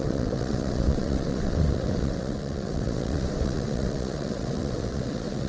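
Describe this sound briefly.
Strong wind buffeting the microphone.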